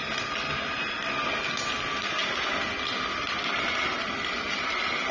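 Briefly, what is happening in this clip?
Vertical slow (auger) juicer running with a steady motor hum.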